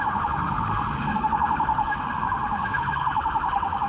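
Emergency vehicle siren sounding continuously in a fast warble, with low city street rumble underneath.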